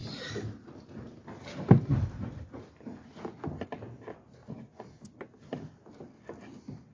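Hands handling and fitting a clutch master cylinder and its parts: scattered light clicks, taps and rubs, with one sharper knock about one and a half seconds in.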